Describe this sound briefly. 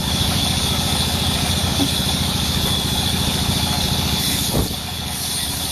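Sawmill band saw running and slicing red mahogany boards lengthwise.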